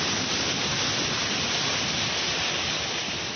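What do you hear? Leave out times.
Rainstorm noise: heavy rain and floodwater rushing.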